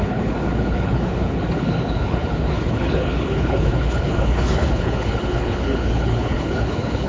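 Tobu 50070-series electric train arriving at an underground station platform: a steady low rumble of wheels and running gear.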